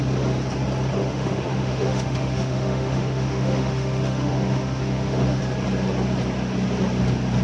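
Outboard motor of a coaching launch running steadily at constant speed, a low even drone, over a haze of water and wind noise.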